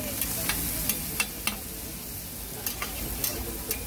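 Metal spatula scraping and clicking against a flat steel griddle, turning sliced potatoes, with food sizzling underneath. The clicks come irregularly, about a dozen over the few seconds.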